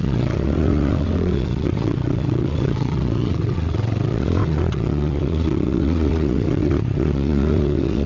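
Kayo dirt bike's single-cylinder four-stroke engine running at low revs while climbing a rutted dirt trail, its pitch wavering with the throttle. A few knocks and rattles from the bike come over the rough ground.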